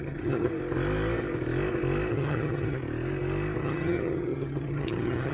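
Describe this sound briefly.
Enduro motorcycle engine running and revving on a rough off-road trail, its pitch rising and falling, with rattles and scrapes.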